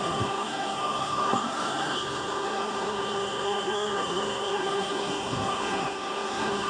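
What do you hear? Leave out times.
Vacuum cleaner running steadily with a constant motor whine, its hose nozzle sucking along the vehicle's carpeted floor, with a few brief knocks along the way.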